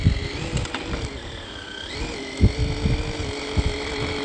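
Distant whine of an electric RC snowmobile's brushless motor and drivetrain (Tekin T8) as it drives over snow, the pitch dipping and rising about two seconds in as the throttle changes. Irregular low thumps on the microphone underneath.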